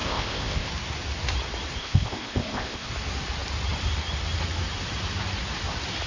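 Steady rushing hiss of fire hose streams spraying water, over a continuous low rumble.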